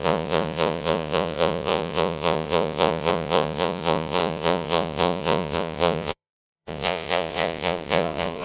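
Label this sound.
hammer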